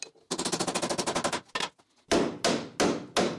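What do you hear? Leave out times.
Hammer blows on a wooden block, forcing a bent steel bracket clamped in a bench vise back straight. The footage is sped up, so the blows come as several rapid bursts of sharp taps with short gaps between them.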